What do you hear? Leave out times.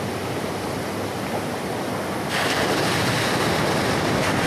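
Rough sea surf surging and breaking, with wind.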